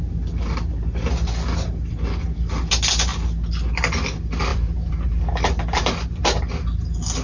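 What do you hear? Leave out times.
Pringles potato crisps being bitten and chewed: irregular crisp crunches and crackles.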